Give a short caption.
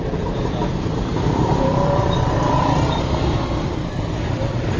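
Steady street traffic noise: a continuous low rumble of passing motorcycles and other vehicles.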